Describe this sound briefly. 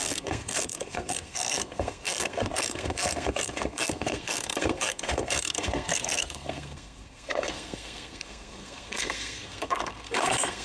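Small metal parts and tools clinking and rattling as they are handled.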